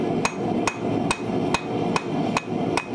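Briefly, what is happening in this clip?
Hammer blows on a red-hot farrier's rasp laid on a steel anvil, the bar being forged.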